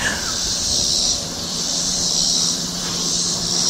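Insects calling in a faint, steady evening chorus that swells and fades in pulses a little over a second apart, over a faint low hum.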